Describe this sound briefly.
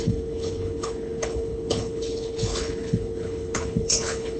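A utensil clinking and scraping against a stainless steel mixing bowl as mashed potato filling is stirred by hand: sharp clinks at irregular intervals, over a faint steady hum.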